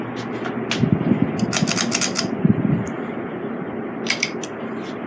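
PCI spinner ceiling fan running with a steady whoosh of air and motor hum. About one to three seconds in comes a cluster of sharp clicks and rattles with a low knock, and a few more clicks about four and a half seconds in, as the fan's light kit is switched on by its pull chain.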